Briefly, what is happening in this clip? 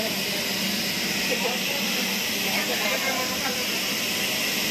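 A mechanical bull ride's machinery running with a steady, even drone and low hum, with faint voices behind it.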